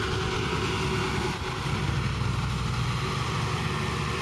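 Bobcat S250 skid-steer loader's diesel engine running steadily as the loader drives.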